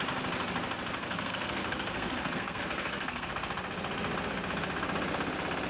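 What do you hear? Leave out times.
A coconut husk crushing machine (hammer mill) driven by a small single-cylinder diesel engine, running steadily while husk is fed in and ground.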